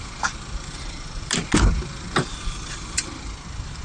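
Car's front door being opened by hand: two sharp clicks close together about one and a half seconds in, the second a louder clunk as the latch releases, then a few small clicks as the door swings open.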